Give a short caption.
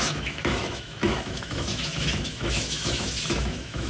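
A metal spoon stirring a thick rice-and-milk mixture in an aluminium pot, with repeated scrapes and knocks against the pot's sides and bottom at an uneven pace.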